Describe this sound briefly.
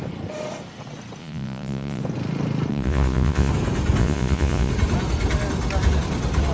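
Auto-rickshaw engine running steadily while riding along a road, with road noise.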